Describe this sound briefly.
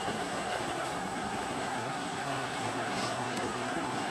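Mutton curry boiling hard in a kadai.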